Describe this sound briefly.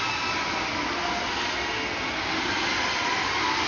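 Continuous loud din of many sows in gestation stalls squealing together, their cries blending into a steady roar with faint wavering high squeals rising out of it.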